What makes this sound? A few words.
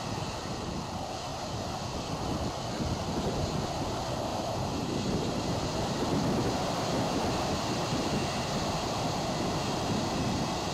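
jet engine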